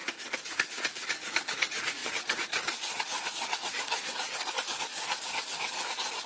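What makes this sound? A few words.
shoe brush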